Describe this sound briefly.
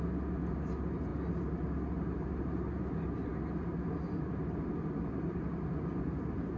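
Steady roar of an Airbus A320 cabin in cruise flight, engine and airflow noise heard from a window seat.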